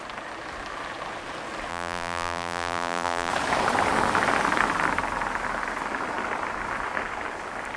Sound effects > Vehicles
Car driving downhill on marble paved road
A car can be heard driving downhill on a marble-paved road. The resulting sound is distinct from that of an asphalt-paved road, as one can clearly hear clearly the "cobblestone" effect of the marble surfaces.
marble, vehicle, driving, paved, road, car